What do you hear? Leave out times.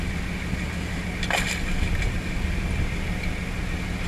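A crab boat's engine running steadily at sea.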